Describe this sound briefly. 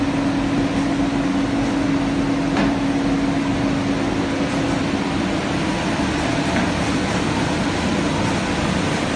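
Cigarette packaging machinery with an FS SHARK 500 stacker running: a steady machine noise with a constant hum and a few faint light clicks.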